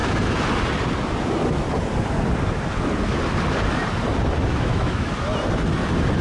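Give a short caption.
Small sea waves washing up the sand at the shoreline, a steady hiss that swells and fades, with wind buffeting the microphone as a low rumble underneath.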